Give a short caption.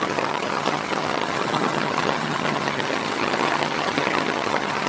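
Medium to heavy rain falling steadily on puddled ground, an even hiss of countless drops.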